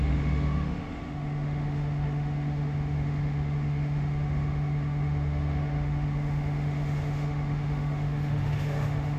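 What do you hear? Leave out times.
An engine runs steadily with a constant low hum.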